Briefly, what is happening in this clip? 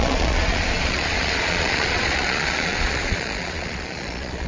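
Small waves washing on a shingle beach, with wind rumbling on the microphone, fading gradually.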